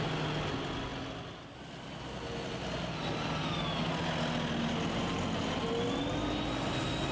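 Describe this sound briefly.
Diesel farm tractors running in a string of short clips, a steady engine hum with a high whine over it.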